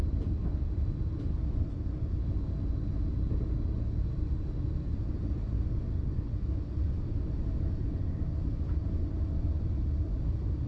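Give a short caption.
Cab noise of a BLS RABe 515 'MUTZ' electric multiple unit running along the line: a steady low rumble.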